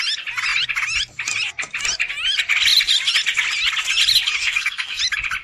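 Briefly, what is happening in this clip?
Yellow-vented bulbuls in a busy flock chorus of dense, overlapping chattering calls.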